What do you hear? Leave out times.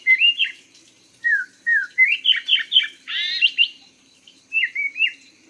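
Chestnut-capped laughingthrush (poksay mandarin) singing.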